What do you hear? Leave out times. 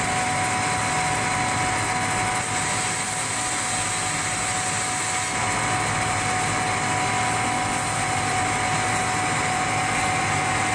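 Steady machine hum with several constant whining tones over a dense rush of noise.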